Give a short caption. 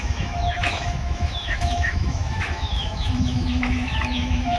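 Outdoor ambience of birds calling, many short high calls and short held notes repeating throughout, over a steady low rumble.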